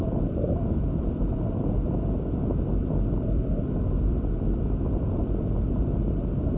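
Wind buffeting the microphone of an Insta360 ONE X2 camera on a beach catamaran under sail: a steady, low rumbling rush with no breaks.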